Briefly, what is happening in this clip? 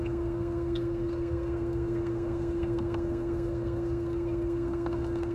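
Continuous running, trickling water under a constant hum held on one pitch.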